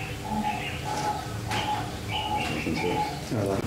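Doves cooing in a quick run of short, even notes, about two to three a second, with a brief higher chirping of another bird in the middle.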